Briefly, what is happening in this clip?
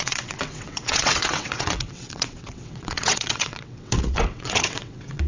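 Plastic packaging crinkling as a pack of gyoza is handled and opened.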